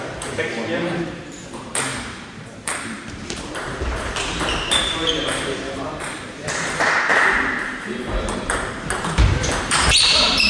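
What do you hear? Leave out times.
Table tennis doubles rallies: the ball clicking sharply and repeatedly off the bats and the table, stroke after stroke, with short pauses between points.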